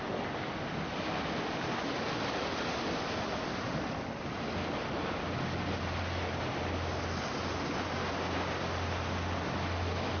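Ocean surf washing onto a beach, a steady rush that swells twice. A low steady hum joins about halfway through.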